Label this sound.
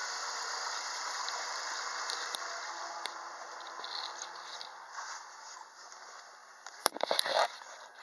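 car engine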